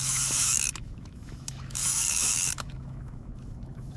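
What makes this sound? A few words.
fishing reel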